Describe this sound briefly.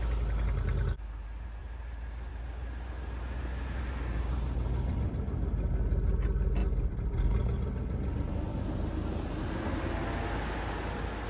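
Old Ford pickup's engine revving hard as the truck pushes through deep snow, its wheels churning snow.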